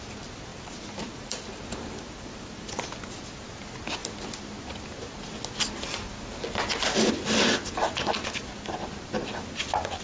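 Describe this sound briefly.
Hands handling a small 3D-printed plastic part on a cardboard notebook cover: scattered light clicks and knocks.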